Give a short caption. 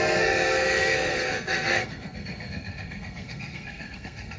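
Steam locomotive whistle on 2-10-0 No. 90.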